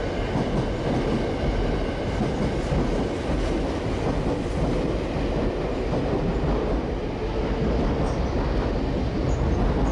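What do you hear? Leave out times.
An 8000-series electric commuter train departing, its cars running close past with wheels clacking over rail joints and a steady rumble, and a faint whine over it.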